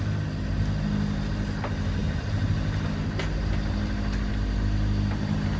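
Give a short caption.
A sailing yacht's inboard engine running steadily, heard from inside the cabin as a low drone whose pitch shifts slightly now and then. A steady wash of noise lies over it.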